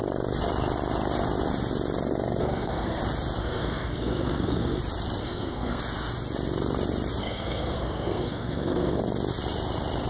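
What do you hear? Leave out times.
Domestic cat purring, close up.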